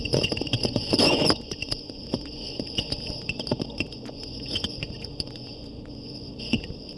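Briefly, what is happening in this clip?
Underwater hydrophone recording of manatees in a tank: high-pitched squeaks almost like a mouse, with scraping and rubbing sounds between them as the animals push themselves sluggishly across the bottom of the tank.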